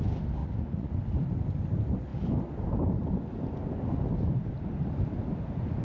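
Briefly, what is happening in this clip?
Wind buffeting the microphone at the riverside: a loud, uneven low rumble that swells and eases.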